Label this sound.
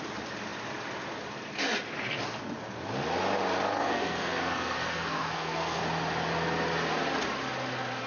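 van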